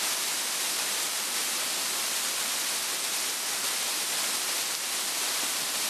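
Partly frozen waterfall, water pouring down between walls of ice: a loud, steady, unbroken rushing hiss.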